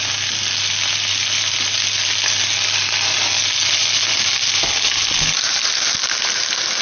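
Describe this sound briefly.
Floured brown trout fillets frying skin-side down in hot clarified butter in a nonstick pan.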